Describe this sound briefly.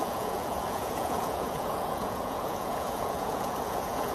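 Steady rush of churning white water at the foot of a fish ladder.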